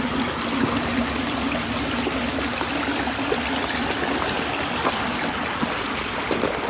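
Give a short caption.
A small stream of water coming down from the mountain, running and trickling steadily.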